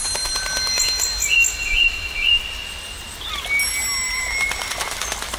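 Small songbirds chirping and whistling, with high thin notes about one and a half seconds in and a rapid ticking trill near the end, over a steady low rumble.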